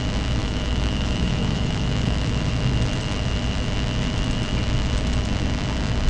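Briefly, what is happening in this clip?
Steady background hiss and low hum with a faint constant high tone, like room or equipment noise on a meeting recording; no distinct event stands out.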